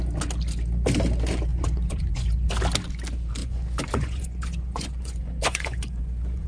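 Water splashing and dripping onto the wet floor of a boat in irregular sharp splats, with the loudest splash about five and a half seconds in as a speared fish is dropped in; a steady low rumble runs underneath.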